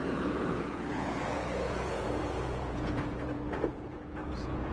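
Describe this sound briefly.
Freeway traffic passing close by: a steady rush of tyres and engines that swells and eases as vehicles go past.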